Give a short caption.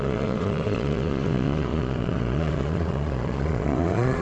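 Youth 50cc two-stroke dirt bike engines racing off-road. The engine note climbs steeply several times as the throttle is opened, holds high and eases back, over a steady low engine rumble.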